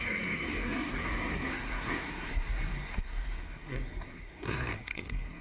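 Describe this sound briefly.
KTM motocross bike engine revving hard and backing off again and again as it is ridden around a dirt track, heard close up from the rider's helmet camera.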